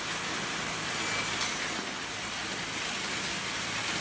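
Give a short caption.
Wire straightening and cutting machine running steadily: a low motor hum under a loud, even mechanical whir, with a few sharp clicks now and then.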